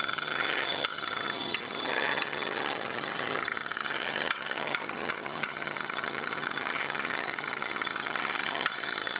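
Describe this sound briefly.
A group of small street motorcycles idling and revving together in a continuous engine racket, their pitch rising and falling with each throttle blip.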